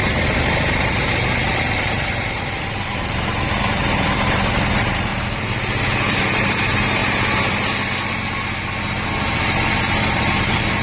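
Large sawmill band saw running and ripping through a wadang timber beam. The cutting noise swells and eases several times over the machine's steady low hum.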